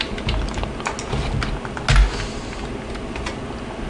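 Computer keyboard being typed on: scattered light key clicks, with one louder knock about two seconds in.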